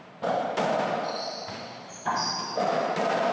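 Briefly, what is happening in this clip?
Softraquet rally: a series of sharp hits of the rubber ball against racquets and the court wall, each one echoing, with short high squeaks between the hits.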